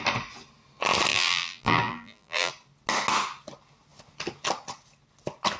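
A deck of tarot cards being shuffled by hand: short swishing rushes of cards sliding over one another, with sharp snaps and taps, quickening into a run of small clicks near the end.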